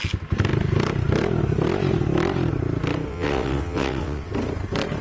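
Avantis enduro motorcycle engine running, with a quick stuttering beat at first, then steady with the revs rising and falling, and scattered clatter.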